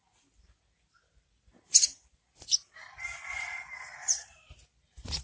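Olive-backed sunbird (songgo ontong) giving short, sharp, high-pitched chirps of its 'ngriwik' call, several times, spaced out. A longer, lower drawn-out call from another animal runs for nearly two seconds from about two and a half seconds in, and a low thump comes near the end.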